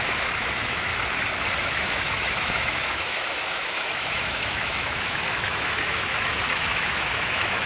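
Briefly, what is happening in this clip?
Water running steadily over a rock ledge into a pond, a small cascade splashing and rushing.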